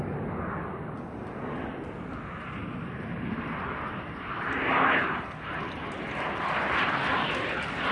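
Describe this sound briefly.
Aermacchi MB-339 jet trainer's single turbojet engine as the solo aircraft makes a low, slow pass.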